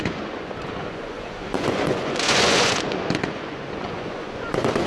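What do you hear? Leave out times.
Aerial fireworks display: shells bursting in a string of sharp bangs at uneven intervals.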